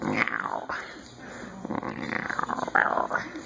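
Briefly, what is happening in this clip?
A dog grumbling and growling in short, irregular spells as its muzzle is handled.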